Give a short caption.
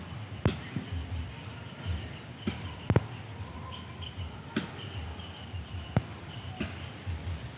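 Steady high-pitched drone of insects, typical of crickets or cicadas.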